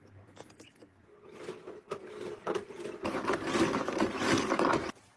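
Flat mop head worked back and forth in a plastic mop bucket's cleaning slot: a wet scraping and rubbing from about one and a half seconds in that stops suddenly near the end.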